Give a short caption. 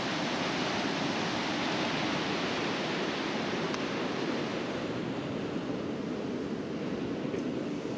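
Water from the Lesotho Highlands Water Project tunnel gushing out into a concrete canal: a steady, loud rush of churning white water.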